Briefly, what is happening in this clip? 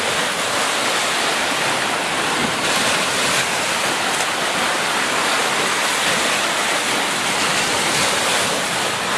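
Ocean surf: small waves breaking and washing up a sandy beach, a steady rush of water that swells slightly now and then.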